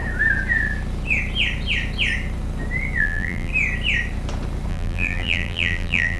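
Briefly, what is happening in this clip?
A caged songbird chirping: repeated runs of three to five quick bright chirps alternating with short warbling slides, over a steady low hum.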